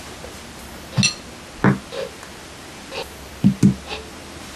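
A few faint, separate taps and clicks in a small room, two of them in quick succession past the middle.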